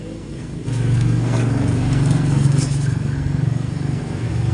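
A motor vehicle's engine running steadily, the low hum coming in about a second in, with a few light clicks from handling small parts.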